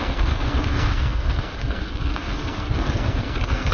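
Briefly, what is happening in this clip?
Mountain bike riding down a trail: a steady rush of wind on the ride-along camera's microphone and the rumble of tyres on dirt, with the bike rattling and clicking throughout. It grows louder and eases off several times as speed changes.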